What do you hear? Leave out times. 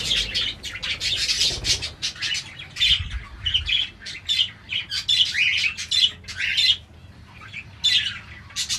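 Budgerigars chattering.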